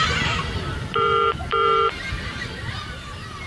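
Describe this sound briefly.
Telephone ringing tone heard down the line, in the British double-ring pattern.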